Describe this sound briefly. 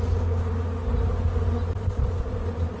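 Honeybees buzzing in a steady hum around the entrance of a Langstroth hive.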